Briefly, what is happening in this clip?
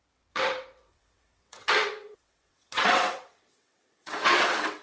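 Metal paint tins set down one after another on a steel workbench: five sharp clunks, each ringing briefly.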